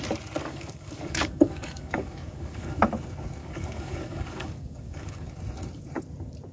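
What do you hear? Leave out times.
Water sloshing against the hull of a small wooden outrigger boat, with irregular knocks and light splashes as a fishing net is handled over the bow, over a steady low rumble.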